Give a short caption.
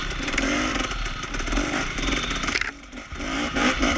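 Dirt bike engine heard from on board, revving up and down repeatedly as the rider works the throttle along a rutted trail.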